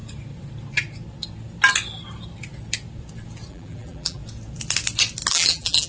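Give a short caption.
Crab leg shells being cracked and picked apart by hand.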